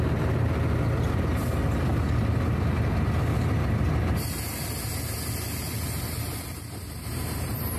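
Ashok Leyland truck's diesel engine idling in the cab, with a hiss of compressed air from the brake system lasting about three seconds around the middle.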